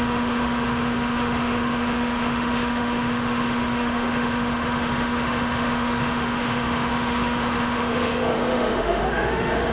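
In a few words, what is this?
vehicle engine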